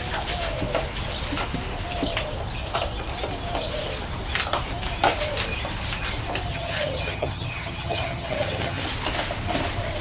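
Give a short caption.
Young pointer puppies scuffling and tugging at a toy in loose wood shavings, with light clicks and rustling.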